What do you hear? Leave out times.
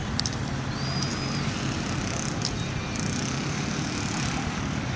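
Steady road traffic noise, a continuous low rumble, with a few faint short high-pitched sounds over it.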